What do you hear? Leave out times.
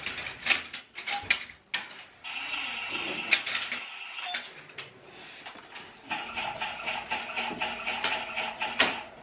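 Objects being handled and moved about on a table. A run of sharp clicks and knocks comes first.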